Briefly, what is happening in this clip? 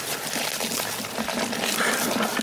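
Hands digging wet mud out of a crab burrow: squelching and wet scraping of mud.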